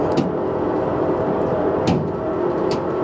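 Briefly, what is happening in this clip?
A Dodge M37 wrecker's winch and engine running steadily under load with a steady whine, pulling a Ford F250 that lies on its side back onto its wheels.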